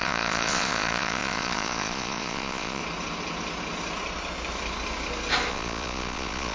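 Heavy truck engine running with a steady low rumble that grows stronger about four seconds in. A brief hiss comes about five seconds in.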